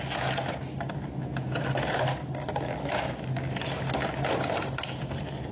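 Clear plastic compartment case and the small plastic toys inside it being handled and moved, giving a run of quick clicks and rattles of hard plastic.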